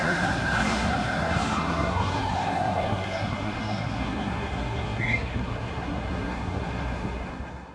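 Fire engine siren held high, then winding down and falling steadily in pitch over about two seconds, over the steady rumble of city traffic. A short high chirp sounds about five seconds in, and everything fades out near the end.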